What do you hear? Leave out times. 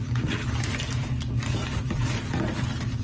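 A cardboard advent calendar being handled and opened: irregular light clicks, taps and rustles of cardboard and paper over a faint steady low hum.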